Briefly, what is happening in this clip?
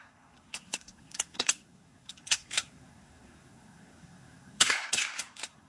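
.22 rimfire rifles firing single shots in a long irregular string, two shooters taking turns.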